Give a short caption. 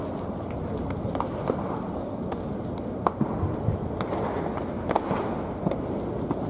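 Baseball practice field ambience.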